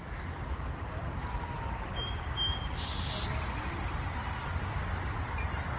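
Outdoor ambience that fades in from silence: a steady low rumble with a faint hiss above it. About two seconds in there are two short, faint bird chirps, then a brief buzzy trill.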